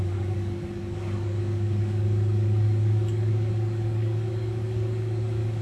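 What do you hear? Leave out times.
Steady low drone inside the cabin of a Boeing 767-400 on the ground.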